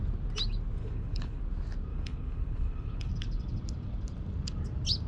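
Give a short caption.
Eurasian tree sparrows pecking and cracking seeds in a seed tray close to the microphone: a steady patter of small clicks and crunches with a few short chirps.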